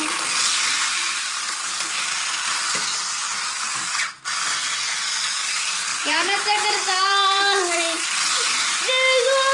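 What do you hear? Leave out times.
Battery-powered toy bullet train whirring and clattering along a plastic roller-coaster track. A child's drawn-out wordless "ooh"/"whoa" sounds come and go over it.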